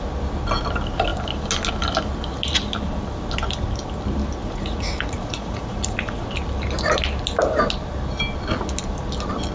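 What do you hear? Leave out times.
Wire whisk stirring melting dark chocolate and butter in a glass bowl over a pot of hot water, with scattered light clicks of the whisk against the glass.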